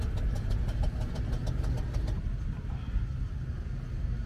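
Small Citroën van's air-cooled flat-twin engine running as the van drives slowly past, with a fast, even ticking that stops about halfway through, over a steady low rumble.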